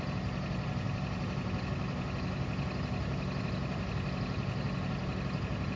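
Scania G420 6x4 timber truck's diesel engine idling steadily.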